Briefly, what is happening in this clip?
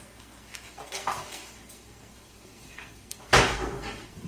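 Kitchen clatter of things being handled at the counter: several knocks.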